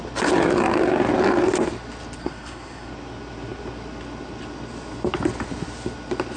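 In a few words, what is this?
cat toy ball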